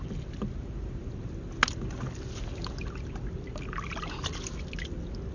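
Hands splashing and dripping in muddy water while snakehead fish are pulled out of a small flooded pit, with a sharp slap about two seconds in and a burst of splashing around four seconds in, over a low steady rumble.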